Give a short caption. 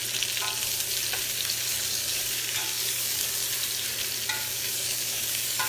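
Diced potatoes, onions and carrots sizzling in olive oil in a stainless steel pot, sautéing until the onion is tender.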